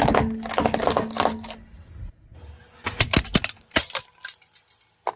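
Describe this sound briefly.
A car tyre rolling over and crushing plastic toys, including a plastic rainbow spring.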